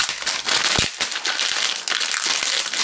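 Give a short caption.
Shiny foil blind-bag packet crinkling under hands pressing and handling it, a dense run of crackles and small snaps.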